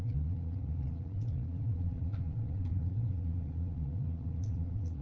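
A steady low hum, with a few faint light clicks of small steel rifle parts, the recoil spring, guide rod and end plate, being handled.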